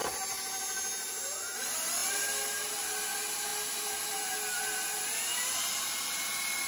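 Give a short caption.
Electric stand mixer running, its flat beater turning through cookie batter in a stainless steel bowl.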